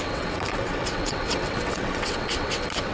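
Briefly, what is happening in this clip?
Small ink dauber tapped and rubbed along the edges of book-page paper scraps: quick light taps and papery scratches, coming in clusters, over the steady hum of an electric fan.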